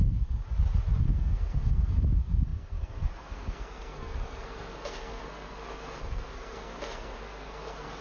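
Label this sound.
background noise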